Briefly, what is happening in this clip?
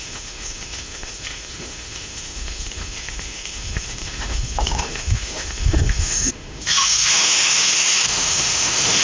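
Whole tilapia sizzling in hot cooking oil in a wok, with light scrapes and taps of a wooden spatula as the fish are lifted and turned.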